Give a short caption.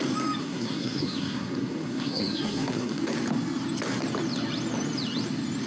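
Boston Dynamics Atlas humanoid robot moving about: the steady whir of its hydraulic pump.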